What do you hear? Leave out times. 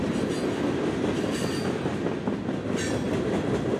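Freight cars of a mixed manifest train rolling past at close range: a loud, steady rumble of steel wheels on the rails with a continuous clickety-clack.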